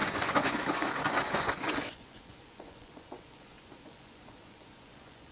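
A clear plastic bag of spare diecast parts crinkling as it is handled and rummaged through, with many small clicks, for about two seconds. It then cuts off suddenly to near silence with a few faint ticks.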